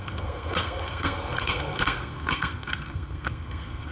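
Irregular sharp clicks and taps of fingers and a small screwdriver on a plastic audio cassette shell as it is handled, bunched in the first half.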